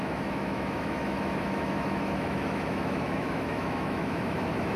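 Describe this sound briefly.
Loud, steady din of a large container ship's engine room, with the diesel generator sets running close by.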